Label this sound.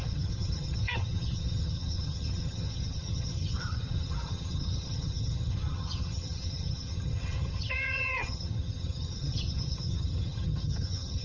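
cat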